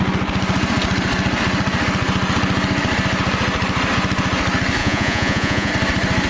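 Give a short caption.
Cub Cadet 100 garden tractor's single-cylinder Kohler engine running hard, driving up a steep hill, its rapid firing steady throughout.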